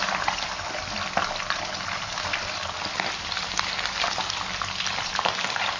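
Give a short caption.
Pre-boiled chicken pieces frying in hot oil in a non-stick wok: a steady, dense sizzle full of small crackling pops, while a silicone spatula turns the pieces.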